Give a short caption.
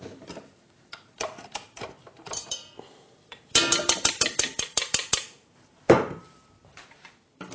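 Stainless steel bowl and whisk attachment of a stand mixer clinking and knocking as they are handled.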